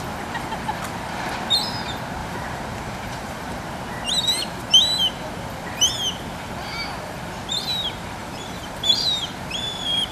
Le Plateau-Mont-Royal, Montreal, QC, Canada - AMB CityPark Day Seagull People
Park Lafontaine
Recorded with a pair of DPA 4060. AB Setup.
10 September 2016, 17:00